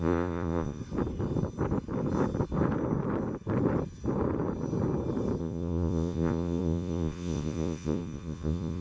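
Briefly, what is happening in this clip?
Twin Williams FJ44 turbofans of a Cessna Citation CJ3+ business jet running at low power while it taxis.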